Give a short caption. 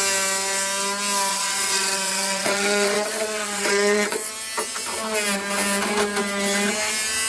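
Corded oscillating multi-tool fitted with a toothless knife blade, running as it trims cured closed-cell foam flush along a fiberglass stringer. Its whine wavers up and down in pitch and dips briefly a couple of times.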